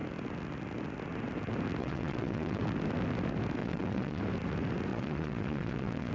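Rocket exhaust noise of Space Shuttle Columbia climbing on its solid rocket boosters and main engines: a dense, low rumble that grows louder about one and a half seconds in and then holds steady.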